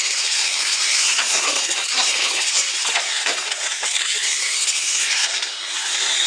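Small electric motors of two Tamiya Lunchbox RC monster trucks whining as they drive, with repeated rising whines as they accelerate and many scattered clicks. Near the end two long whines rise and hold high.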